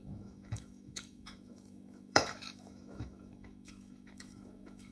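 Metal spoon clinking and scraping against a plate of rice: a few scattered light clicks, with one sharper clink about two and a half seconds in.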